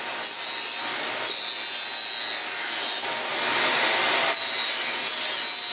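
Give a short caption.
Table saw running and cutting a wooden sheet fed along the fence: a steady noise with a high blade whine.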